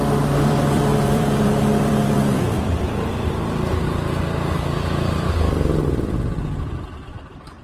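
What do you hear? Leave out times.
Walk-behind lawn mower's small gasoline engine running steadily.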